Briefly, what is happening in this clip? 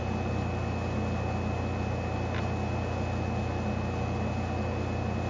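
1987 Friedrich Power Miser window air conditioner (model SP05G10C) running: its fan and rotary compressor make a steady low hum, with a thin steady high tone above it.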